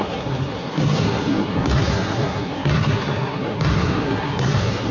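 A ball bouncing on a hardwood gym floor, five bounces about a second apart, each echoing briefly in the large hall.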